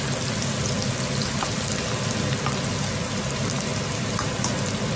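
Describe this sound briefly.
Chopped onion and garlic sizzling in sunflower oil in a wok, with scattered small pops and a spatula stirring them. A steady low hum runs beneath, from the range hood's fan.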